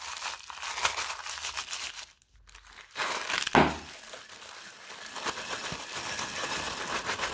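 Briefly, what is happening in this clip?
Small clear plastic bags crinkling and rustling in the hands as they are opened and emptied of beads, in several stretches broken by short pauses, with a few sharper, louder crackles.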